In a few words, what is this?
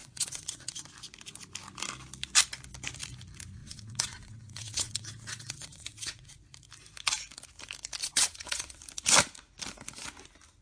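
card pack wrapper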